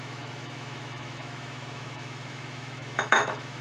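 A single dish clink about three seconds in, as a small ceramic bowl is set down after pouring beaten eggs, over a steady low hum.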